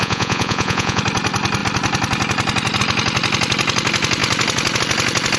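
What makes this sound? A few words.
model engine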